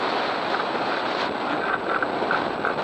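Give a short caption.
Airflow rushing over the microphone of a camera mounted on a hang glider in flight. It swells in gusts.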